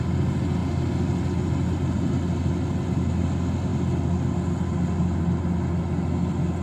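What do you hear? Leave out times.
Farm machine's engine, most likely a rice combine harvester's, running steadily at constant speed with an even hum.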